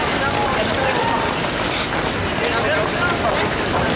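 Footsteps of a dense pack of half-marathon runners on street pavement, a steady mass of footfalls with scattered sharp ticks, under the voices and calls of runners and spectators.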